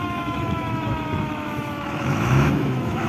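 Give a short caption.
Forest-service fire tanker truck driving past, its engine revving up and down.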